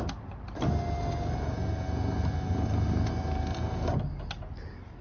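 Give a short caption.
Aftermarket Toyota power-window motor working as the nozzle drive motor of a Scag Windstorm blower, whining steadily as it turns the nozzle.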